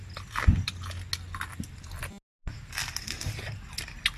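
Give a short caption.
Close-up chewing and biting of crunchy cooked insects: many short, crisp crunches scattered irregularly.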